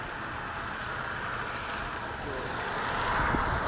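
A car approaching along a highway, its road and engine noise growing louder over the last second or so.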